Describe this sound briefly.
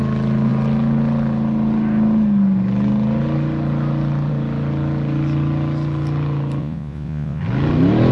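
Formula Offroad buggy's engine revving hard on a steep dirt climb.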